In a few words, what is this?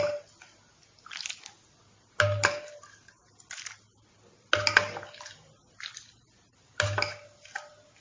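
utensil clink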